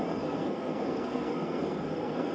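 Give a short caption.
Steady roar of a blacksmith's forge running.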